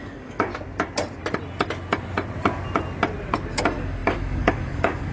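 A butcher's cleaver chopping meat on a wooden block, in quick, slightly uneven strokes of about three to four a second.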